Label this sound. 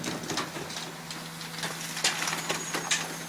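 garbage truck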